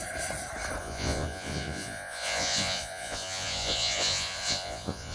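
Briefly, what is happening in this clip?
Evojet Neo 220 N model jet turbine of a scale Mirage 2000 in flight at a distance: a steady whine and rush, with wind buffeting the microphone in low thumps.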